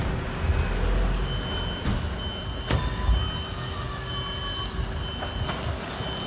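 High-pitched warning beeper repeating about once a second, like a truck's reversing alarm, over the low running of a truck engine. Two sharp knocks, one near the start and one about two and a half seconds in.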